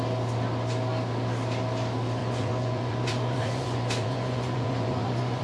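Steady low hum of a Hong Kong MTR subway train, with a fainter steady whine above it that drops in and out and a few light clicks.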